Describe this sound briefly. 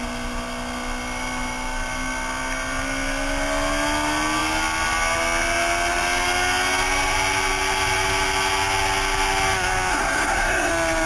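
Suzuki sportbike engine at track speed, recorded from a camera mounted on the bike. Its pitch rises and falls smoothly as the throttle is worked through the corners, with three brief sharp dips in revs, and a steady rush of wind over the machine.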